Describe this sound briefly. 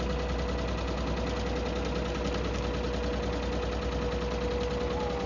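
Work boat's engine running steadily as the boat moves slowly under tow load.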